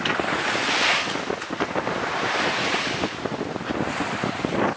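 Wind buffeting the microphone and choppy sea rushing past the hull of a sailing yacht under way in a force 4 to 5 wind, loud and steady with gusty bursts. It drops off abruptly just before the end.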